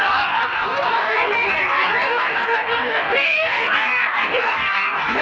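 A group of men laughing and snickering together at someone's expense, many voices overlapping in a steady stream of mocking laughter.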